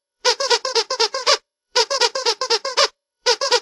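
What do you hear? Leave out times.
Squeaky dog toy being squeezed.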